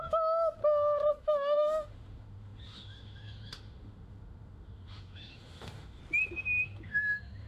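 A child singing a few long, high held notes for about two seconds. Near the end come several short high whistled calls, the last two held steady and loud.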